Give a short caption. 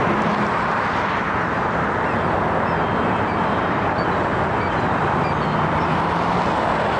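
A rear-engined regional jet's turbofans whine on the runway.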